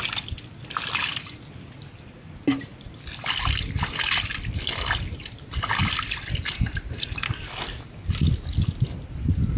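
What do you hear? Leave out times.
Hands sloshing and splashing in shallow muddy water, groping through the mud for fish, in irregular bursts.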